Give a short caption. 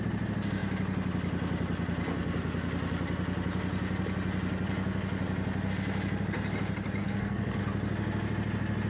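Zero-turn riding mower's engine running steadily under the rider, heard from the seat as the mower is driven.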